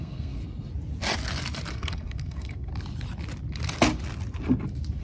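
Low, gusty rumble of wind buffeting the microphone, with a few light clicks about a second in and again around four seconds in.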